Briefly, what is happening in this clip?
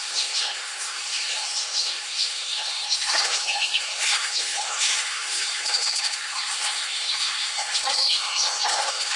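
Small birds chirping: many short, high chirps in quick runs, with a few sharp clicks, over a faint outdoor hiss.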